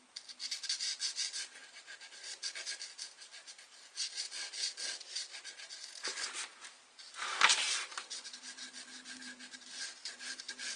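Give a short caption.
Charcoal pencil scratching across a canvas sheet in quick, repeated sketching strokes, coming in bursts with short pauses between them.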